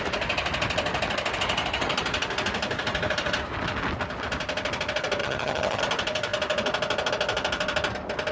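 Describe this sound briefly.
Roller coaster train being hauled up a chain lift hill: a fast, steady clatter of the anti-rollback dogs over the ratchet track along with the rattle and hum of the lift chain.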